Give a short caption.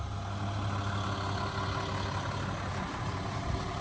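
School bus engines running as the buses drive past.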